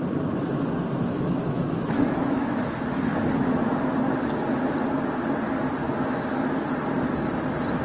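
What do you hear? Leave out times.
Steady engine and tyre noise inside a moving car's cabin, shifting abruptly in tone a few times.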